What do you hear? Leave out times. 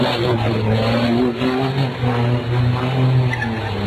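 A truck's engine running steadily under load while it spins a burnout, its tyres skidding and squealing on the pavement.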